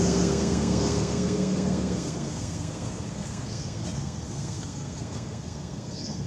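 A steady low engine drone over outdoor background noise fades away about two seconds in. A few very short, high rising chirps are scattered through.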